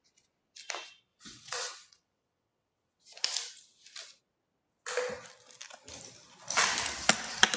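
Irregular rustling and scraping noises close to the microphone, growing longer and louder in the second half, with two sharp clicks near the end.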